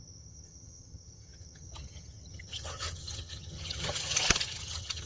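A knife scraping soil off the bases of freshly dug Amanita mushrooms. Short crunchy scrapes and rustles come about three seconds in and are loudest about four seconds in.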